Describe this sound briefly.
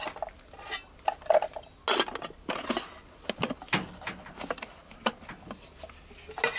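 Camping cookware and utensils being handled: irregular clinks and clatters in bunches, with quieter handling sounds between.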